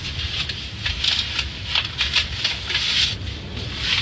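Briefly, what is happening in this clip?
Water dripping and spattering in irregular ticks on a car's roof and windshield inside an automatic car wash, heard from inside the car over a low steady rumble.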